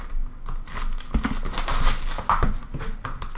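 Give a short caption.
Foil trading-card pack wrappers being torn open and crinkled in repeated bursts.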